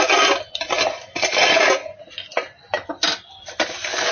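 Steel kitchenware being handled: three scraping strokes of a spoon against a steel plate, then several short, sharp clinks.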